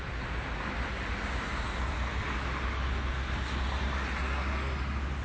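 Dump truck's diesel engine running with a steady low rumble, together with tyre noise on the wet road.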